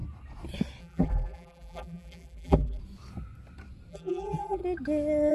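A few light knocks and thumps of handling, then a voice singing or humming two held notes, the second lower and louder, near the end.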